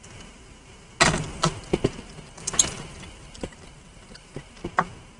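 A handful of short, sharp clicks and light taps, the loudest about a second in and another near the end, from a small precision Phillips screwdriver and its screws on a laptop's bottom cover.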